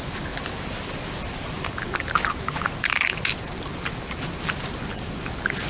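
European badger rooting with its snout in grass and soil close to the microphone: scattered rustles and crunches, with a louder noisy burst and a sharp click about two and a half seconds in, over a steady hiss.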